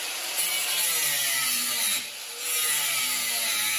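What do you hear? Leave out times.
Handheld angle grinder cutting into a metal floor trim strip inside a school bus. The motor's pitch wavers as the disc bites, with a few short breaks.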